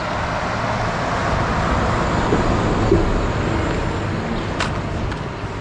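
City bus driving past on the street, its engine and tyre noise swelling to a peak about two and a half seconds in and then fading away.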